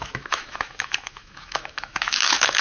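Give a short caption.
Foil and clear plastic wrappers crinkling and tearing as a chocolate surprise egg and candies are unwrapped by hand.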